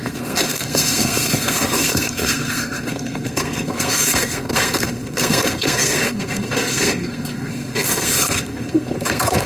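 Cardboard rustling and scraping as a corrugated box panel is handled and pressed down over newspaper, with many small irregular clicks and two sharper knocks near the end.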